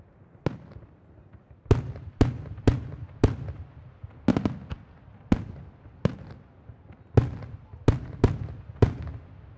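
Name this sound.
fireworks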